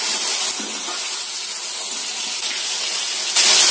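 Green peas and cashews frying in hot oil in a kadhai, a steady sizzling hiss, with a sudden louder burst of hiss near the end lasting about a second.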